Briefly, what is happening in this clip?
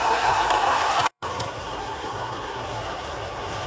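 Car driving on a cleared road, heard from inside: a steady hiss of tyre and engine noise with light clicks and rattles.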